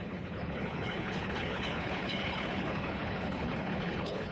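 Motor tram running along its rails: a steady rumbling running noise, with one sharp click near the end.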